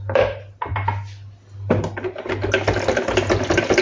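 A hand whisk beating a milky liquid in a plastic measuring jug. There is a sharp knock shortly after the start, then from about two seconds in a fast, steady rattling of whisk wires against the jug.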